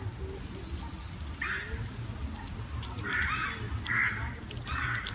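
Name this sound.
bird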